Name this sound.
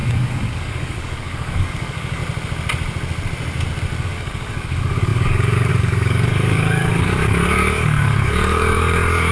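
dirt bike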